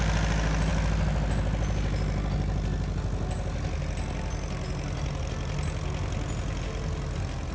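Piston engine and propeller of a small single-engine bush plane on tundra tyres, running steadily at taxi power as it rolls past.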